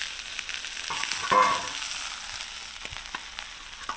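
Pieces of fish frying in hot oil in a flat iron pan, a steady sizzle, with small scraping ticks as a metal spatula lifts the fried fish out. There is one brief louder clatter about one and a half seconds in.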